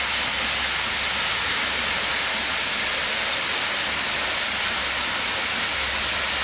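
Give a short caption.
A small waterfall running low, only a trickle, spilling over a rock ledge.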